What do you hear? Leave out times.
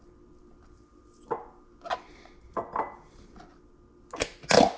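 Kitchen cooking sounds: scattered clatters, knocks and thunks of pans, dishes and utensils over a steady hum.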